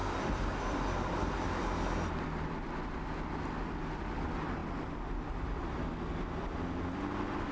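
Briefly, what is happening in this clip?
Audi S3 cabriolet's turbocharged 2.0-litre four-cylinder engine running at road speed, with tyre and wind noise.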